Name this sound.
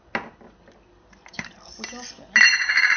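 pepper mill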